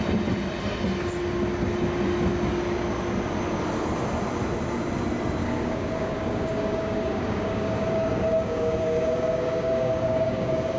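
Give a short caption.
Deutsche Bahn ICE electric trains moving through a station.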